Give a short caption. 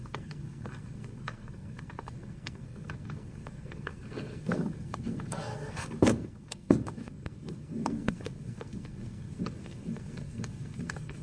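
Hand screwdriver turning screws into a plastic electric can-opener housing: small clicks and rubbing of the tool and screws.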